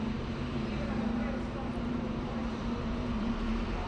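Steady, loud urban background noise: a continuous low hum under a general rumble, with indistinct voices of passers-by.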